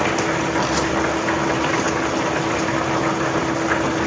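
Pot of wild asparagus simmering on a glass-ceramic hob: a steady low hiss with a faint steady hum. A few faint ticks come from a serrated knife slicing garlic cloves into a wooden mortar.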